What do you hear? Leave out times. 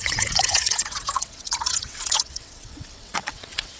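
Water trickling and spattering in a metal canteen cup on a small hobo stove, with a few sharp metallic clicks.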